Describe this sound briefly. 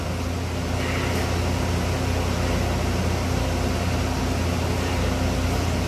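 A steady low hum over a faint even hiss, unchanging throughout.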